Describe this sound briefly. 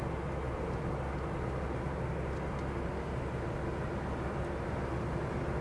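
Car driving at a steady speed, heard from inside the cabin: a constant low engine and road rumble.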